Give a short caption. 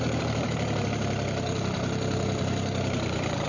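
Mahindra 265 DI tractor's three-cylinder diesel engine running steadily under load while pulling a nine-tine spring cultivator through the soil, throttle set at about 2000 RPM.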